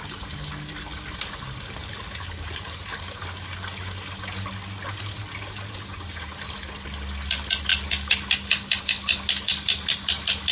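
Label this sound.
clicking mechanism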